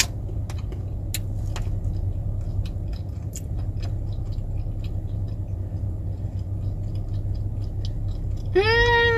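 Crunchy cashews being chewed, with small scattered crackles and clicks over a steady low hum. About nine seconds in comes one short, high vocal call that rises and falls in pitch, the loudest sound here.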